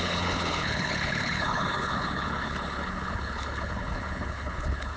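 John Deere tractor's diesel engine running steadily; its sound changes about a second in and grows duller shortly after. A short knock near the end.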